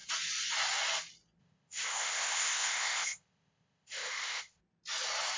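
Aerosol self-tanning spray hissing in a run of short bursts, each half a second to a second and a half long, with brief gaps between them; the fourth burst is shorter and quieter.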